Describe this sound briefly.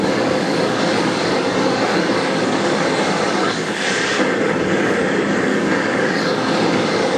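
Loud, steady roar of rushing tsunami water from disaster footage, played back over a hall's loudspeaker.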